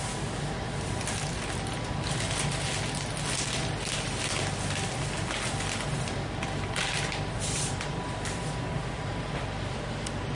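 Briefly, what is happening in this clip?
Plastic bags rustling and crinkling in short spells as gloved hands handle a wrapped package, over a steady low hum.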